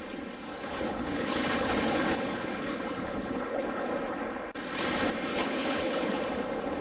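Steady rushing, wind-like noise with a brief dip a little over halfway through, cutting off abruptly near the end.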